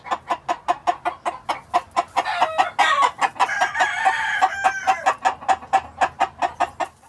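Grey gamecock rooster (Lonnie Harper Mule Train grey) with rapid, evenly spaced clucking, about six a second. One crow runs through the middle, starting about two and a half seconds in, and the sound cuts off suddenly near the end.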